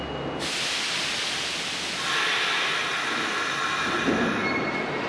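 R46 subway car's air brakes releasing: a loud hiss of compressed air starts suddenly about half a second in. A high whistling tone mixes in from about halfway, as the stopped train gets ready to pull out.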